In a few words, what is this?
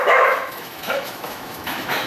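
dog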